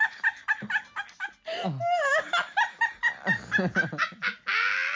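Laughing in quick rhythmic bursts, with a wavering high squeal about two seconds in. A short burst of noise follows near the end, then the sound cuts off abruptly.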